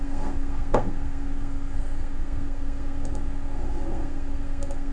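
Computer mouse clicks: one sharp click about a second in and two quick double clicks later, over a steady background hum.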